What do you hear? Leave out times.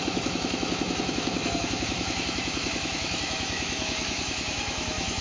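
Vertical band sawmill running steadily, its drive engine keeping up a fast even beat while the blade cuts lengthwise through a waru (sea hibiscus) wood slab.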